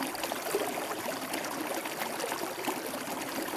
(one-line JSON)
{"title": "Le Pont-de-Montvert, France - Tarn spring", "date": "2016-04-28 08:00:00", "description": "The Lozere Mounts. This is the Tarn spring, a few meters after its emergence.", "latitude": "44.42", "longitude": "3.81", "altitude": "1565", "timezone": "Europe/Paris"}